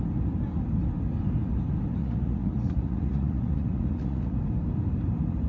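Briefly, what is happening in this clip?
Steady low rumble of an airliner cabin in flight, engine and airflow noise heard from inside at a window seat, holding at an even level.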